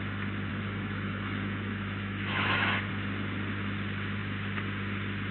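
Steady electrical hum with a constant hiss, with one short breathy hiss about two and a half seconds in.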